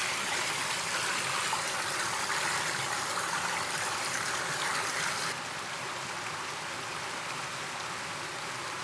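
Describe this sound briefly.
Cold river water flowing, a steady rush.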